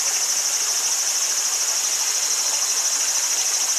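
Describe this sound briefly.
Cicadas singing in a steady, high-pitched continuous drone over the even babble of a small stream.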